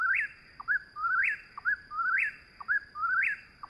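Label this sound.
whip-poor-will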